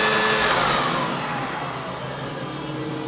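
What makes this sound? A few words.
leaf blower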